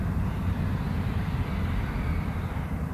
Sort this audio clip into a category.
Soundscapes > Urban